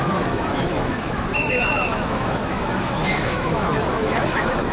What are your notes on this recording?
Matsu Pilgrimage Procession, Crowded crowd, Fireworks and firecrackers sound